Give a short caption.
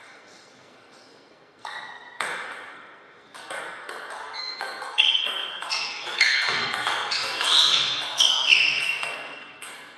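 Table tennis ball being hit back and forth: quick runs of sharp clicks as the plastic ball strikes rackets and bounces on the table, each hit ringing briefly.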